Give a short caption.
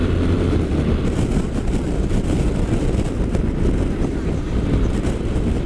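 BMW R 1300 GS boxer-twin engine pulling steadily at cruising speed, with heavy wind rush over the bike-mounted microphone.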